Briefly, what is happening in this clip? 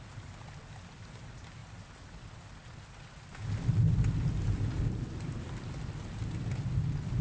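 Steady rain falling, with two long rolls of low thunder.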